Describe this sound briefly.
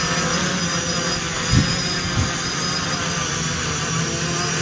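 A small quadcopter's electric motors and propellers buzz steadily in flight.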